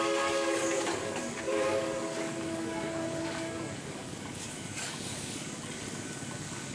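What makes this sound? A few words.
steam whistle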